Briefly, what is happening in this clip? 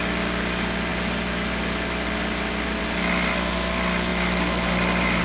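A 1/3 horsepower three-phase motor running steadily at full speed, about 3450 RPM, fed by a variable frequency drive at 60 hertz: a steady hum.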